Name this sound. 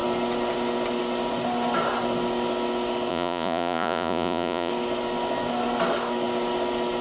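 machine motor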